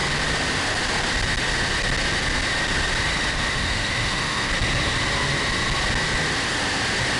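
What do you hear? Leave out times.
Dirt modified race car's big-block Chevrolet V8 running hard, heard from an onboard camera, loud and unbroken.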